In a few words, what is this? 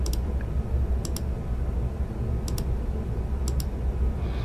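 computer mouse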